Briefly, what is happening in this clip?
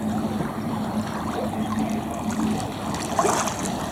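Outdoor wind and water noise.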